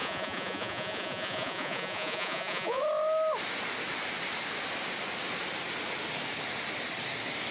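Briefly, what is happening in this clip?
Mountain waterfall pouring over rocks: a steady, loud rush of falling water.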